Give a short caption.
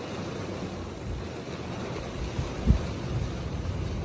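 Heavy downpour: a steady hiss of pouring rain.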